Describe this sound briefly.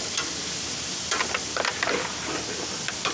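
Thin-sliced marinated beef (bulgogi) sizzling on a hot gas grill, a steady hiss.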